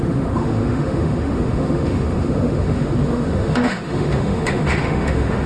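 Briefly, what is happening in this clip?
Steady sizzle of potato slices deep-frying in a large kadhai of hot oil.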